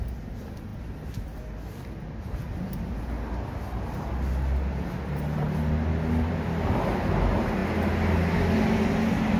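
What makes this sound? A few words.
vehicle engine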